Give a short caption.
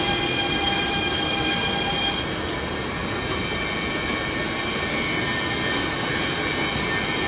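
SNCF Z 58500 RER NG double-deck electric train running at the platform, with a steady whine in several tones over its running noise that shifts a few times.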